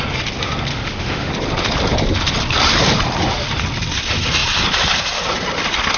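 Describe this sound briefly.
Mountain bike ridden fast downhill on a slippery, leaf-covered dirt trail: steady wind buffeting on the microphone and tyres rolling through fallen leaves and dirt, with frequent rattles and knocks from the bike over bumps.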